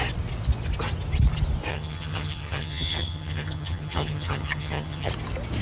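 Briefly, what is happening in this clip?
Labrador–blue heeler mix dog moving in the shallow creek edge with a stick in its mouth: scattered small splashes and knocks.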